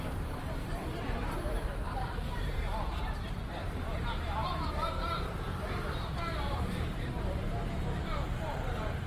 Many old people are lining up to collect rice, Traffic Sound, Temple in the square